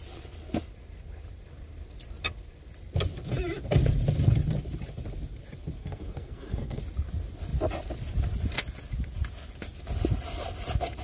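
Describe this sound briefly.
Clicks, knocks and rustling of items being handled inside a vehicle.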